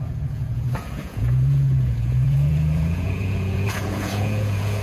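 Lifted Jeep Cherokee XJ's engine working under load as it crawls through slush into a water-filled hole; after a brief dip about a second in, it revs, the note rising and falling and running louder for a couple of seconds before settling back to a steady rumble.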